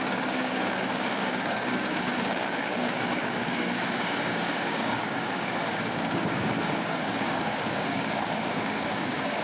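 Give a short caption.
Aerospatiale AS-350B helicopter running on the ground after landing: a steady turbine whine and rotor noise.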